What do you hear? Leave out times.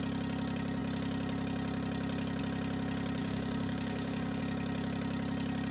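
Freshly overhauled 1968 Detroit Diesel 3-53T, a three-cylinder two-stroke turbocharged diesel, cold-started.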